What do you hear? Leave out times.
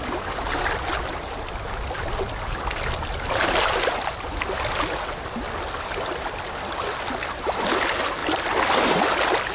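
Nature-sound ambience of running, splashing water.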